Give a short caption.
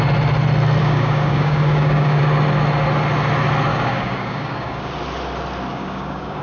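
Steady low diesel drone of a river towboat pushing a tow of barges, heard close alongside together with the boat's own engine and water noise.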